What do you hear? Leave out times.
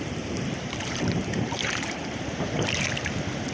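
Wind buffeting the microphone, with shallow sea water sloshing and splashing around wading legs.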